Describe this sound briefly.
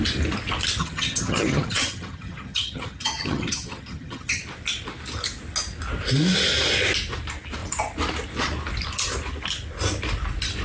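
Metal spoons and chopsticks clinking against bowls and a steel tray during a meal.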